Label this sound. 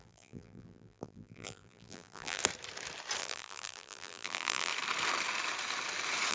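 camp stove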